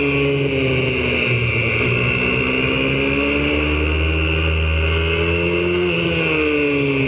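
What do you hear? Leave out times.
YCF 125cc four-stroke pit bike engine heard from on board at racing pace. Its pitch climbs and falls again and again as it accelerates through the gears and backs off for the corners.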